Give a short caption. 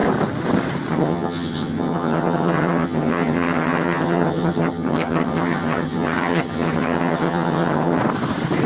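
Wind rushing and buffeting over the microphone of a camera carried down a ski slope, mixed with the hiss and scrape of skis on hard-packed snow, surging and easing unevenly.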